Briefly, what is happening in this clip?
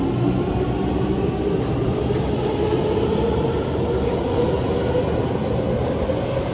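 SMRT C751B metro train's IGBT-VVVF traction motors whining as it accelerates, several tones rising slowly in pitch over the rumble of the wheels.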